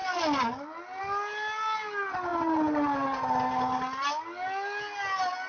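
Bench-mounted electric power tool cutting into a wooden block, its motor whine sagging in pitch as the cutter bites under load and climbing back as the load eases. The deepest dip is in the middle, with a shorter one near the start.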